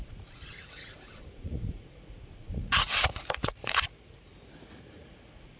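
Handling noise on the camera: a hand rubbing and scraping against the camera housing in a cluster of loud, sharp scrapes about three to four seconds in, over a low rumble.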